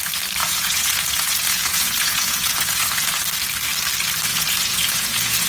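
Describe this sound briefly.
Raw chicken pieces sizzling in hot oil in a frying pan: a steady hiss with scattered crackling pops of spattering oil, while a plastic spatula stirs and turns the pieces against the pan.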